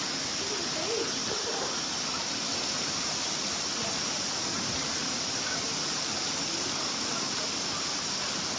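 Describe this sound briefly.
Steady rushing of water from a creek waterfall spilling into a rock pool, with a steady high-pitched hiss over it.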